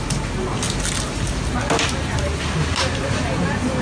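Wet, squishy handling of goo-coated packets lifted out of a bowl of water and set down on a table, with sharp taps around two seconds in and again about a second later.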